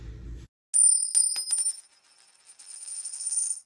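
A high, bright metallic chime with a few sharp clicks, starting about a second in and dying away by two seconds, followed by a fainter high shimmer near the end.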